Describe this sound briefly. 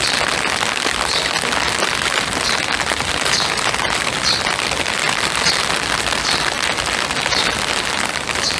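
Steady spring rain falling through woodland onto a wet boardwalk: an even hiss of drops.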